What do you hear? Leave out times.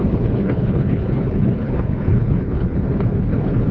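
A car driving, heard from inside the cabin: a steady, even rumble of engine and road noise, with no change in pace.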